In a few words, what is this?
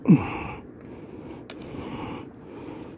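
human breath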